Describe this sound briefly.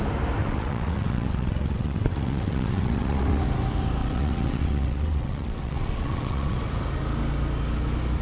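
Motorcycle engine running at low speed under the rider, with wind on the microphone and surrounding road traffic.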